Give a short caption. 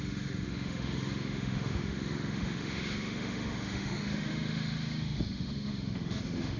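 A steady engine drone runs throughout.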